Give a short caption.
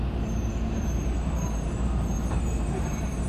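Tokyo Metro Marunouchi Line subway train rumbling steadily, heard from inside the car as it brakes into the station.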